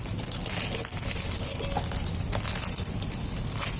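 Hot oil sizzling and crackling in an aluminium karahi as fried fish pieces are lifted out, with a few light clicks of the metal spatula against the pan.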